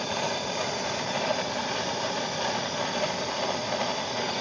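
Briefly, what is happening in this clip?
Handheld gas blowtorch on a canister, its flame burning steadily while it heats a copper pipe fitting for soldering.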